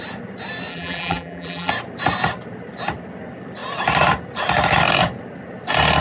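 Power drill driving screws into a wooden shelf board in about six short bursts, its motor whine rising and falling with each squeeze of the trigger. The longest and loudest burst is about four and a half seconds in.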